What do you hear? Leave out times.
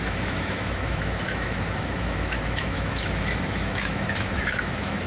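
American Eskimo dog dunking for ice cubes in a bowl of ice water and chewing them: scattered clicks and crunches of ice with small wet splashes.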